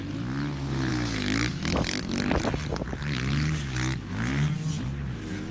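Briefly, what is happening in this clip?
Motocross dirt bike engines revving over and over, their pitch rising and falling as the bikes ride through loose sand.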